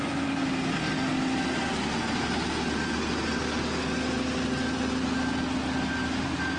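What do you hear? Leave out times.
Diesel engine of a heavy road-building machine running and working under changing load, with its reversing alarm beeping steadily.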